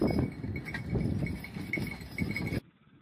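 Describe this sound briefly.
A team of draft horses pulling a disc harrow through tilled soil, with uneven metal rattling from the harness and the harrow's steel discs.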